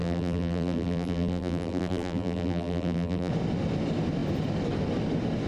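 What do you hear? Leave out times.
Interior ride noise of a 2002 Blue Bird CS 40-ft transit bus cruising: its Cummins ISC diesel engine and Allison B400R automatic transmission running steadily, together with road and tyre noise. There are a few sharp clicks along the way.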